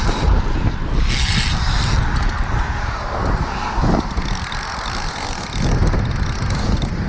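Wind buffeting the microphone over a steady rumble of car traffic on the adjacent highway bridge.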